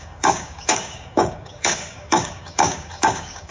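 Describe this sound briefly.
Hammer blows driving a nail into a 190 x 45 treated-pine roof beam.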